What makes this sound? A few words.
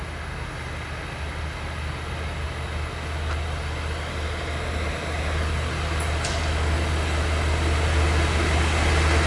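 freight train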